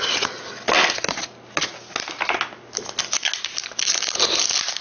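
Trading cards and plastic sleeves being shuffled, then a foil trading-card pack being crinkled and torn open. The crinkling thickens and runs on from about three seconds in.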